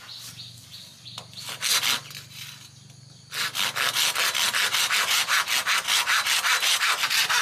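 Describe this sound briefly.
Hand saw cutting green bamboo poles in quick back-and-forth strokes, in three bouts with short pauses between. A few bird chirps come before the sawing starts.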